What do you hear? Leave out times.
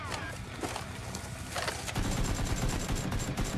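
Rapid automatic gunfire.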